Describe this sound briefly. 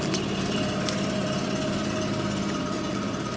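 Steady hum of a motor running in the background, with a few faint clicks.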